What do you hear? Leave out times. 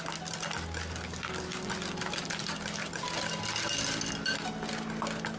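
Wire whisk beating thick matcha custard in a glass bowl, its wires clinking and scraping against the glass. It starts as a few separate taps.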